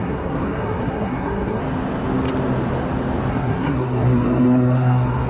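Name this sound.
train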